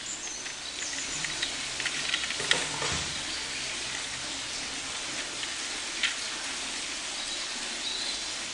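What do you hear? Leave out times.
Plastic toy excavator parts and a toy screwdriver clicking and tapping now and then as they are handled and screwed together, over a steady background hiss.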